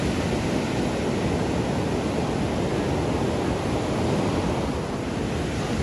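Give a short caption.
Ocean surf breaking and washing up a sandy beach: a steady rushing that swells and eases as each wave comes in.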